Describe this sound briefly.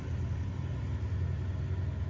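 Hitachi diesel-electric locomotive running as it pulls its train slowly out of the station, a steady low rumble.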